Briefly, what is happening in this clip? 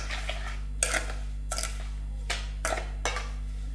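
Steel ladle stirring a thick mash of banana and sugar in a stainless steel bowl.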